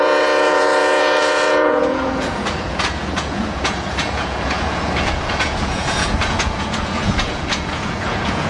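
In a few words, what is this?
train horn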